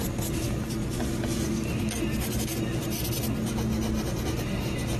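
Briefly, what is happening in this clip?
Pencil scratching faintly on paper in runs of quick, short shading strokes.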